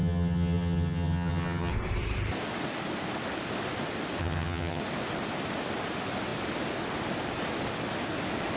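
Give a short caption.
Scheidegg waterfall.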